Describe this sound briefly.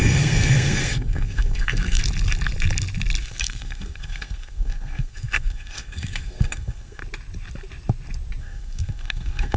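A scuba diver's breathing heard underwater.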